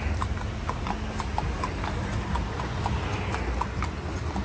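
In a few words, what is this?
horse hooves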